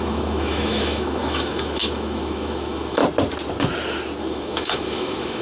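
Light clicks and taps of hands working on a Sharp GF-6060 cassette mechanism as its rubber drive belts are fitted back on: a single click about one and a half seconds in, a quick cluster of them a little after three seconds, and a few more near the end, over a steady low hum.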